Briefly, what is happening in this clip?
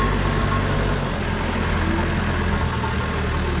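Caterpillar 416B backhoe loader's diesel engine running under load, its revs rising and falling again and again as it drives and digs the front loader bucket into a dirt pile.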